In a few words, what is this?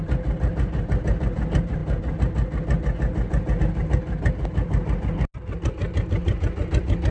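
boat engine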